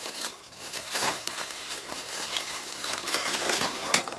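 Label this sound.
plastic wrap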